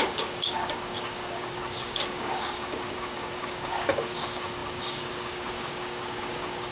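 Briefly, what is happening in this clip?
Scattered sharp metallic clicks and taps from handling a drill bit at a drill press chuck while changing bits.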